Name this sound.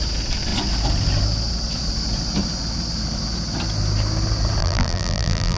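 diesel engine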